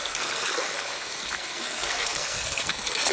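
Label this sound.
water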